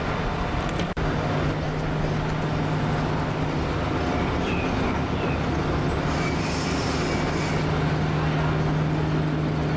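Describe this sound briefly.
Heavy diesel engine running steadily at a loud, constant level, its low hum wavering slightly now and then.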